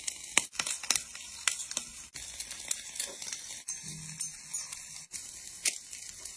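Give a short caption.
Food being torn apart and eaten close to the microphone.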